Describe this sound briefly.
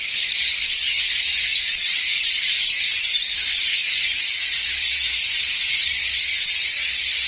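Many caged Fischer's lovebirds calling at once: a dense, steady chatter of high-pitched calls with no break.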